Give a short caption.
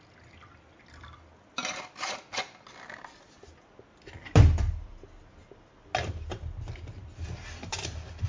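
Metal cookware and utensils being handled: irregular clinks and clatters with some water splashing, and a few heavier thumps.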